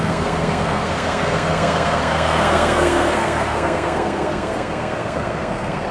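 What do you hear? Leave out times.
Intercity coach's diesel engine and tyre noise fading as the coach drives away down the road, with a car following behind.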